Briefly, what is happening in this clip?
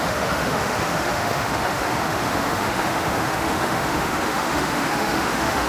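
Water pouring over a low, rocky spillway waterfall and rushing through the shallow creek below it: a steady, unbroken rush.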